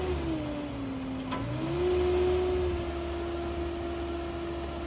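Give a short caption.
Merlo P40.17 telehandler's diesel engine idling steadily.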